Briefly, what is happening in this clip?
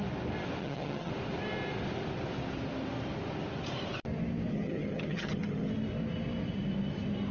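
A light truck's engine running as it pulls away.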